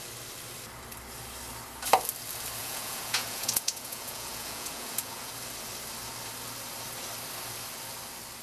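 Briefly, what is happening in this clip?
Pancake batter sizzling steadily in hot oil in a nonstick frying pan.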